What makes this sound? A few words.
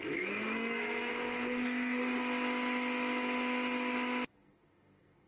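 blender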